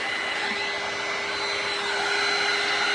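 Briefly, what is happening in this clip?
Hair dryer blowing wet acrylic paint outward into a Dutch-pour flower on canvas.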